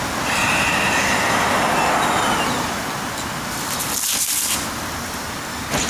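Steady city traffic noise, with a short hiss in two pulses about four seconds in and a single sharp click shortly before the end.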